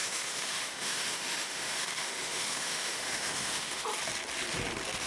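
Loud, dense crackling and rustling noise on a covert recording, like a microphone rubbing against cloth, with a faint voice breaking through about four seconds in.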